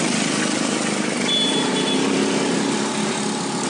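Steady ambient noise, an even hiss-like background with no clear source standing out, and a brief faint high tone about one and a half seconds in.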